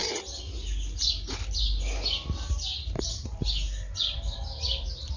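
A bird chirping over and over, about two or three short high chirps a second, with a few faint knocks from handling.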